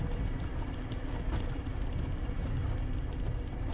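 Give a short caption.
Steady low rumble of wind buffeting the microphone while moving along a brick-paved street, with a faint steady hum underneath.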